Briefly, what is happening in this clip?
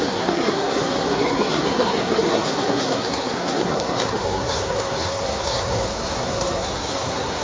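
Gauge 1 garden-railway model train running along the track, its wheels clicking over the rails, growing louder as it comes near.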